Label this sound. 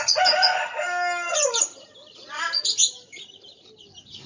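rooster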